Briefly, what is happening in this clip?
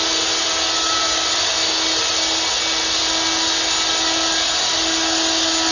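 Vacuum cleaner running steadily: a constant hiss of rushing air over a motor whine held at one pitch, with a low hum that wavers slightly in strength.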